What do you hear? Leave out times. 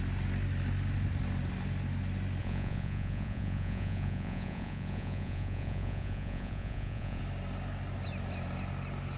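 A steady, low engine hum from a running motor.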